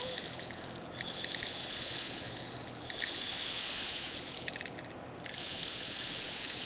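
Breath blown hard into the hole of a homemade pill-bottle BB gun, four long rushing puffs with short gaps between them, and a few faint clicks among them.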